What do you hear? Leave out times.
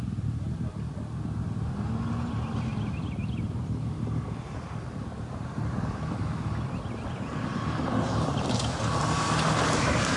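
Honda Civic hatchback rally car driven through a slalom on dirt, its four-cylinder engine revving up and dropping back again and again as it weaves between the cones.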